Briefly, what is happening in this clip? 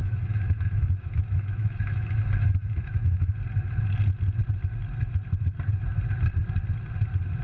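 Wind buffeting the microphone and tyre noise on asphalt as a road bicycle rolls along, a loud steady low rumble throughout.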